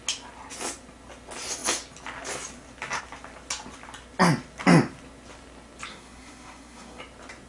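Soft clicks and scrapes of chopsticks scooping rice from a bowl. About halfway through come two short, loud voice sounds from the eater, each falling in pitch.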